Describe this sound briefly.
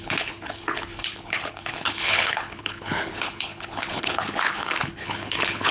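Plastic blister pack and its cardboard backing card being crinkled and torn open by hand, in irregular crackles and rips.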